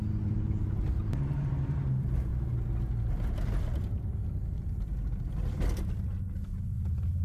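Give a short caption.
Off-road vehicle engine running steadily while driving.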